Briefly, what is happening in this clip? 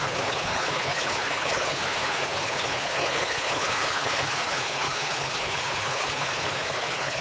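Cammed-up V8 car engine idling steadily through new mufflers, its low exhaust note pulsing evenly.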